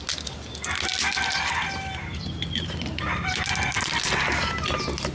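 Hands cracking and pulling apart the shell of a baked lobster, with sharp cracks and bursts of crackling crunches, the loudest one right at the start. A rooster crows in the background, about a second in and again near four seconds.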